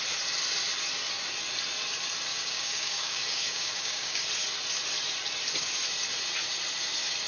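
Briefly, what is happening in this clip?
Tap water running steadily into a bathroom sink as a paintbrush is rinsed and scrubbed under the stream, a constant hiss with a few light knocks of the brush against the basin.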